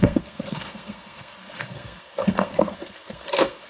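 Close handling noise: irregular knocks and rustles right at the phone's microphone, the loudest knock about a quarter second in and a sharp crackle a little after three and a half seconds.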